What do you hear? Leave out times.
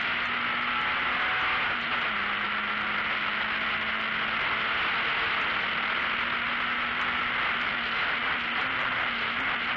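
VW Golf Mk1 race car's four-cylinder engine at racing speed, heard from inside the stripped cabin: a loud, steady rushing roar with the engine note climbing and dropping back several times as the car accelerates, shifts and lifts for corners.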